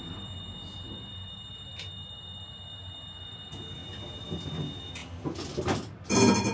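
Vario LF2R.E tram running with a low steady rumble, while a high steady squeal holds for about five seconds. A loud ringing tone starts near the end.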